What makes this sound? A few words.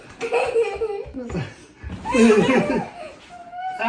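laughter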